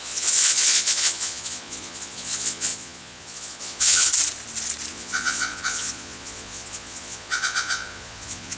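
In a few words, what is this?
squirrel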